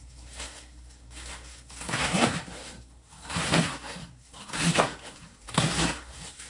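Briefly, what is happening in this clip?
A chef's knife slicing through crisp breaded pork cutlets (tonkatsu) on a wooden cutting board: a crunch of the fried crumb crust with each cut.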